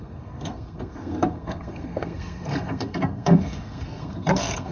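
Socket ratchet wrench clicking in short, irregular strokes as it works a bolt in a pickup's door pillar, with handling knocks; a sharper knock about three and a half seconds in and another a second later.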